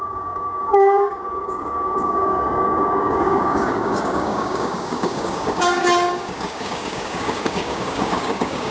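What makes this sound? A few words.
train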